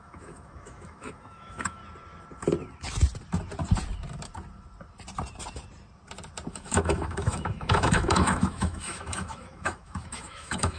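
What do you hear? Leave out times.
Hands unplugging the electrical connector and working the fuel hose fittings on a fuel pump assembly: scattered plastic clicks and rustling, with a few louder spells of clattering handling noise.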